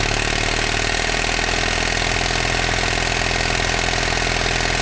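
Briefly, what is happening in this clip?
Caterpillar D318 diesel engine of a Link-Belt Speeder LS-90 dragline running steadily on a cold start.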